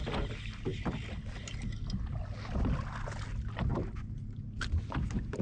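Scattered knocks and thumps on a bass boat while a largemouth bass is brought aboard, over a steady low hum.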